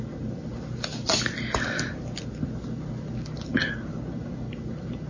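Scattered small plastic clicks and ticks: resin diamond-painting drills shifting in a plastic sorting tray and being picked up with a drill pen. The sharpest click comes about a second in.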